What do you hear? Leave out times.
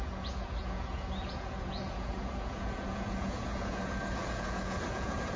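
Three diesel locomotives leading a train of empty coal hoppers approach: a steady low engine hum that grows slowly louder as they near.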